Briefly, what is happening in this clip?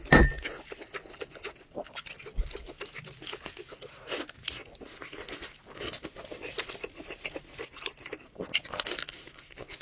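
Close-miked eating sounds of a spicy, saucy meat dish: chewing and wet lip-smacking in an irregular run of clicks and smacks.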